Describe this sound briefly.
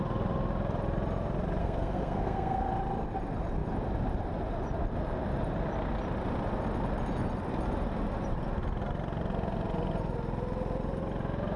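Go-kart engine running hard, heard from the kart itself, its pitch rising and falling as the driver accelerates out of corners and lifts off for the next.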